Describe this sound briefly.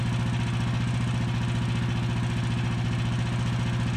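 Woodland Mills HM130MAX bandsaw mill's gas engine running steadily.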